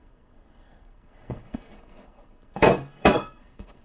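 New steel bush hog blades clanking twice, about half a second apart, with a brief metallic ring after each knock; a few lighter clicks come first.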